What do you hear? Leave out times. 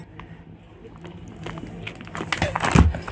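Clear plastic garment polybag crinkling and rustling as a t-shirt is handled and pulled out.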